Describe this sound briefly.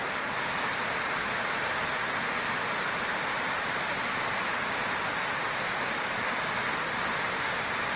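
River water flowing, a steady, even rush.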